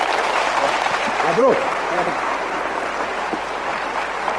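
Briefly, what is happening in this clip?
Studio audience applauding, a steady clapping that fills the whole stretch.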